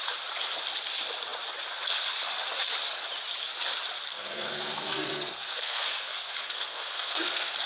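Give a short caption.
Herd of African Cape buffalo wading and drinking in a shallow waterhole: water splashing and sloshing with scattered knocks, over a steady high hiss.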